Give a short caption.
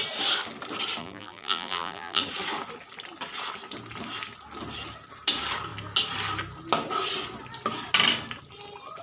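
Metal spoon scraping and clinking against an aluminium wok as a thick sauce is stirred while it comes to the boil, in irregular strokes with several sharper clinks.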